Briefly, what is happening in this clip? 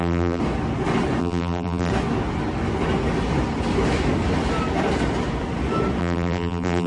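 Running noise inside a JR East E233 series electric commuter train at speed, heard beside the door.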